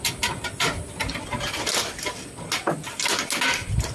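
Irregular sharp clicks and taps of spandrel soffit panels being fitted and fastened at the eave, with a quick cluster of louder knocks about three seconds in.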